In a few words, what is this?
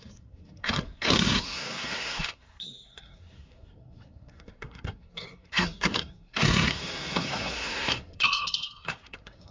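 power tool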